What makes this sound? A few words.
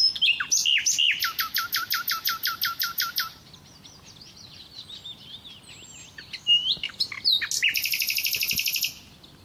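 bird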